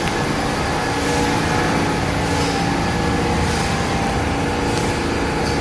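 New York City subway train noise in the station: a steady rumble with a constant hum.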